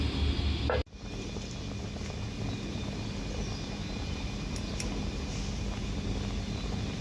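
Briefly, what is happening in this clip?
Pork pieces stewing in broth in a wok: a steady bubbling simmer with scattered small pops. Early on, before an abrupt cut, there are a couple of sharp clicks from the pan.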